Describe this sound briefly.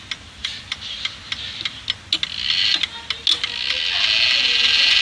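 Gustav Becker mantel clock ticking.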